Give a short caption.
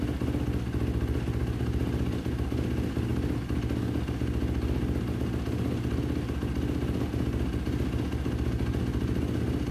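The big-bore single-cylinder four-stroke engine of a 2005 Yamaha YFZ450 idling steadily through an aftermarket exhaust after a rebuild, no longer stalling as it had before.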